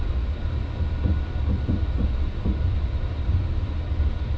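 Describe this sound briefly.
Steady low rumble inside the cars of the Sunrise Seto sleeper train, with a few faint clicks.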